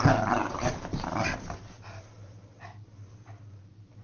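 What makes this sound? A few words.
dog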